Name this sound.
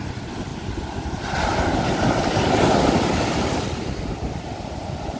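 ocean waves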